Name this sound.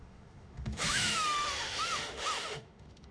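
chainsaw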